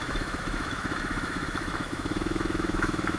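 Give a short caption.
Small pit bike engine running on a trail ride.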